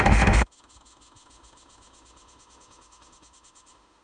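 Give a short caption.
The petrol starting (pony) engine of a 1964 DT-28 tractor running fast and hard on a cold start.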